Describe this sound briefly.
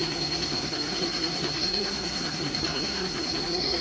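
Front-loading washing machine running its spin cycle.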